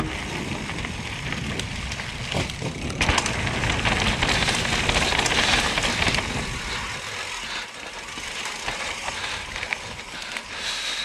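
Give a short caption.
Mountain bike descending a dirt trail, heard from a camera on the bike: tyres rolling over dirt, wind on the microphone, and the bike rattling and knocking over bumps.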